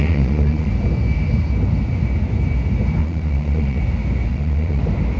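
Steady low rumble of a Tokaido Shinkansen train running at speed, heard from inside the passenger cabin, with a faint thin high whine above it.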